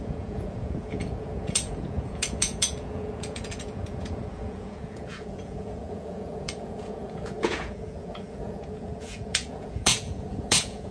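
Light clinks of steel as a slot punch is set into a hardy-hole punch guide, then, from about nine and a half seconds in, a hand hammer striking the top of the punch, driving it into red-hot steel held in tongs, a little under two blows a second. A steady low hum runs underneath.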